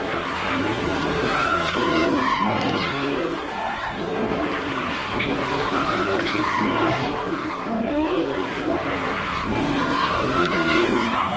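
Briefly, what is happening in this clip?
Ford Mustang GT's V8 revving up and falling back over and over while the car spins donuts, its rear tyres squealing and skidding on the asphalt.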